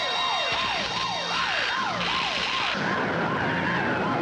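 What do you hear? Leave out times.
Several emergency vehicle sirens sounding together.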